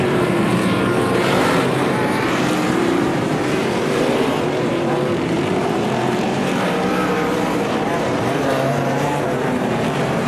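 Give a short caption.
A field of V8-engined superstock cars running on a dirt speedway oval, several engines overlapping, their notes rising and falling as they accelerate and back off through the turns.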